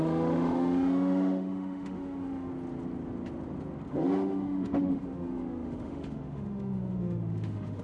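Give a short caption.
Nissan 370Z Nismo's 3.7-litre V6, heard from inside the cabin, accelerating repeatedly through the gears. The engine note climbs in pitch, drops at each gear change and climbs again, several times.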